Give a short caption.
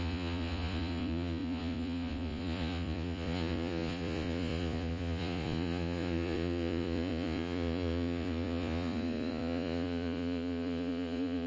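Porsche 917K's air-cooled flat-twelve racing engine heard from onboard the car at speed.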